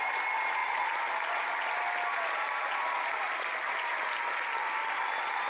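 Large theatre audience applauding steadily, with scattered voices in the crowd.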